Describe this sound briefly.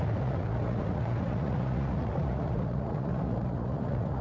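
Cumbre Vieja volcano erupting: a loud, steady, deep rumble without a break.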